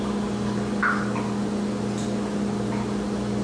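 Steady low electrical hum, with one faint short sound about half a second in.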